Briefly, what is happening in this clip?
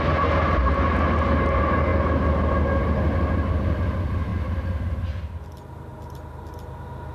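Loaded coal train rolling past: steel wheels and cars rumbling on the rails over a steady diesel drone from its GE ES44AC distributed-power locomotives.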